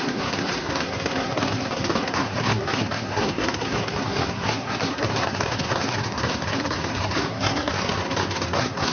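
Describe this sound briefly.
Drag race car engines idling and revving, over crowd chatter.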